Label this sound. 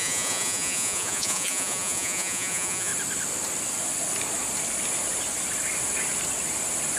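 insects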